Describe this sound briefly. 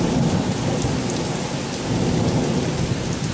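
Thunderstorm.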